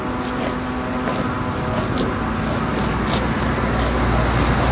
Heinerscheid, Luxemburg - Kalborn, cow herd at main street
An einem windigen Sommertag, an einer Kuhwiese auf der einen größere Herde weidet. Der Klang der Kuhmünder die Gras fressen und vorbeifahrende Autos an der Hauptstraße. Im Hintergrund Maschinengeräusche aus dem Ort.
At a windy summer day near a meadow with a bigger cow herd. The sounds of the cows eating grass and passing by cars. In the distance machine sounds coming from the village.